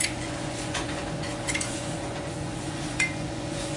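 Occasional light clinks of a ceramic cup and a glass measuring cup being handled, with a louder double knock near the end, over a steady low hum.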